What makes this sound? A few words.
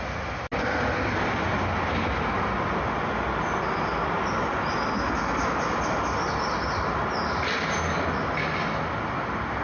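vehicle noise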